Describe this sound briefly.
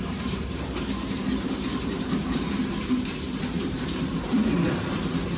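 Water rushing and hissing through the toilet's concealed-cistern plumbing and bidet-spray hose as the fittings are worked on.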